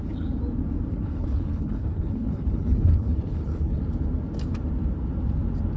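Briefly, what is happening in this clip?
Car driving along the road: a steady low rumble of tyre and engine noise.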